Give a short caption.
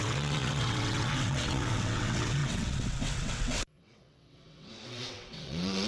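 Dirt bike engine close by, revving hard, its pitch surging up and down in quick pulses.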